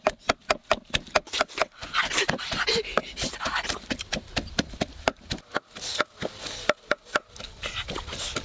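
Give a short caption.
Pestle pounding in a mortar: a long run of fast, regular knocks.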